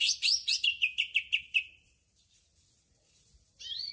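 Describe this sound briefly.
Greater green leafbird (cucak ijo) singing.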